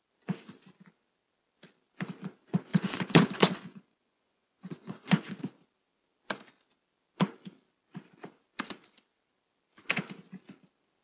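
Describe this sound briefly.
Computer keyboard typing in about a dozen short, faint bursts of keystrokes separated by brief pauses.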